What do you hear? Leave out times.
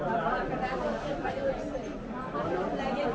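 Several people talking at once, with overlapping voices and no single clear speaker.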